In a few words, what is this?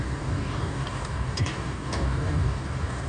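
paper packet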